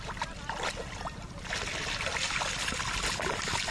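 A wet cast net being drawn through shallow water and lifted out, with water splashing and trickling off it. The trickle gets louder about halfway through.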